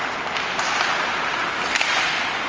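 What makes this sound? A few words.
hockey game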